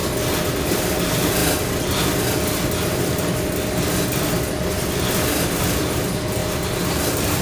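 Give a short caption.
Steady machinery drone of a container ship, with several constant hum tones under an even rushing noise.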